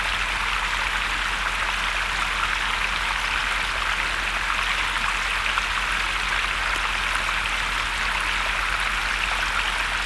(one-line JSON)
{"title": "Weißwasser, Germany - Water pump 9", "date": "2016-10-18 17:10:00", "description": "Water needs to be constantly pumped from the ground around the mine area to prevent flooding. Along this road there is a pump every 100 meters or so.", "latitude": "51.49", "longitude": "14.61", "altitude": "169", "timezone": "Europe/Berlin"}